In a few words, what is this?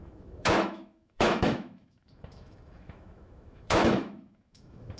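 pistol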